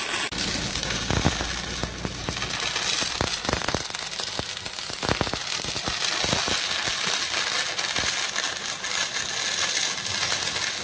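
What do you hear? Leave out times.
MIG welding arc crackling and sputtering steadily as the wire feeds into the weld, a dense run of fine irregular crackles.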